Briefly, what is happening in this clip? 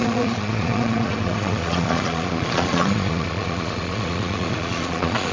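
JCB 3DX backhoe loader's diesel engine running steadily while the backhoe arm and bucket work.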